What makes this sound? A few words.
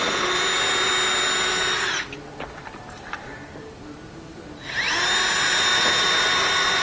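drill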